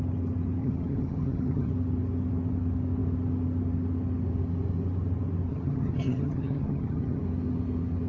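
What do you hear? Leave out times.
Steady cabin noise of a CRJ-700 regional jet in its climb after takeoff: a constant low drone from its rear-mounted GE CF34 turbofans and the airflow, with a steady hum tone over it.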